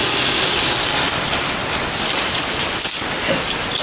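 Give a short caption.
A thin scalpel blade drawn along a ruler, slicing through the endpaper paper with a soft, scratchy hiss.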